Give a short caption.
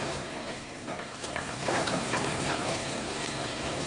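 Sliced onions sizzling in hot oil in a nonstick frying pan, with scattered pops and the occasional stir of a wooden spatula.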